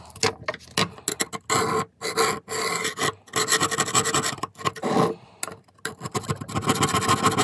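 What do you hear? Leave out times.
Abrasive rubbing and scraping on the rusty steel of an old Bahco adjustable wrench, in quick rasping strokes.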